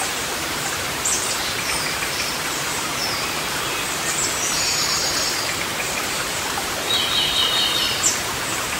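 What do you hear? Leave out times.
Forest ambience: a steady, even hiss with birds chirping at intervals. Some of the calls are short repeated trills.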